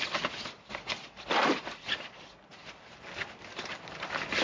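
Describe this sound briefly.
A stiff inner wall panel being pushed and worked into a soft bag: irregular rustling, scraping and crackling of the panel and bag fabric, with sharp clicks.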